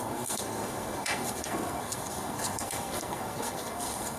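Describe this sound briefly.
Sharp metallic clicks and taps of hand tools against the valve rocker arms and adjusting screws of an IH 354 tractor's four-cylinder engine, which is not running, while the valve clearances are being checked.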